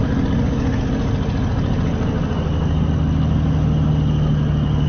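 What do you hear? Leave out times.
A large truck's diesel engine running under way, heard from inside the cab.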